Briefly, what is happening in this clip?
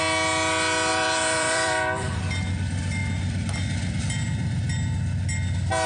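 BNSF diesel locomotives pulling a loaded rock train away from a standstill and up a grade, with a steady deep engine rumble. The lead unit's multi-chime air horn sounds the crossing signal.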